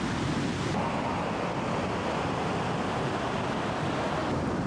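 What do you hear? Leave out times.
Ocean surf breaking and washing up the beach, a continuous rush of water.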